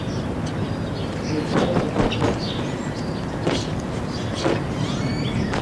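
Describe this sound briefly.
Sharp clicks or knocks over a low background.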